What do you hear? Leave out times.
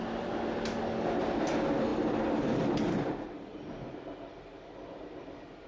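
Metro train running, heard from inside the car.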